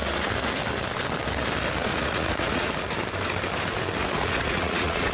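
Ground firework fountain burning steadily, a continuous hiss with dense fast crackling as it sprays sparks.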